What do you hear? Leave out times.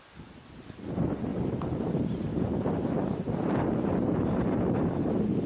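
Wind buffeting the microphone.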